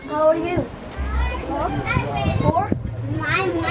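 Children's high-pitched voices calling and chattering as they play, with a low rumble on the microphone about a second in and again near the end.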